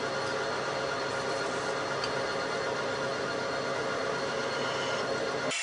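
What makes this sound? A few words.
lathe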